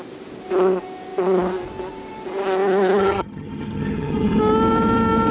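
Queen honeybees piping and quacking. First come several short, wavering, low-pitched pulses, the quacking of queens still in their cells. About three seconds in, after a cut, comes a long tone that rises in pitch at its start and then holds: the opening pulse of a virgin queen's toot.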